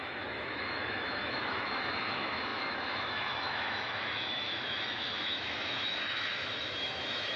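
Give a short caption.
Boeing 747's four turbofan engines on landing approach.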